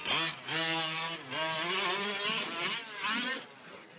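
Small two-stroke engine of a 1/5-scale gas RC short course truck revving hard. Its pitch rises, holds and falls with the throttle, with brief dips between bursts.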